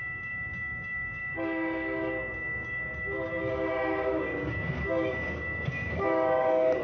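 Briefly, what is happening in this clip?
Railroad crossing bell ringing steadily while a Metra commuter train sounds its horn in four blasts, long, long, short, long: the standard grade-crossing signal.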